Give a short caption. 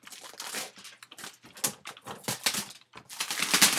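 Clear plastic wrap crinkling as it is stripped off a cardboard box, with scattered knocks and scrapes of the box being handled.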